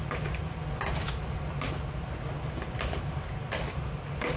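Spoon and fork tossing chopped vegetables in a plastic mixing bowl: about seven sharp clicks of the utensils knocking as they turn the mix, at uneven intervals, over a steady low hum.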